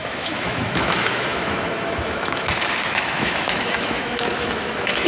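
Hockey sticks cracking against the puck and ice, a series of sharp clacks with the loudest about two and a half seconds in, over the scrape of skates on the ice.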